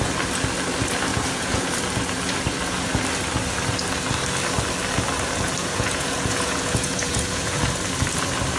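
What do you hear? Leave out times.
Potato-corn-cheese tikkis deep-frying in hot oil in a pan: a steady bubbling sizzle of the oil, with the odd faint crackle.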